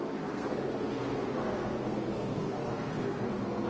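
A pack of NASCAR K&N Pro Series stock cars at racing speed, their V8 engines blending into one steady drone of several overlapping engine notes.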